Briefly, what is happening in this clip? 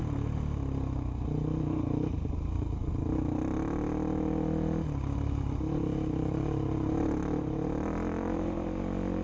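Enduro dirt-bike engine heard close up from on the bike, its pitch rising and falling again and again as the throttle is opened and closed over rough trail, with a few brief knocks.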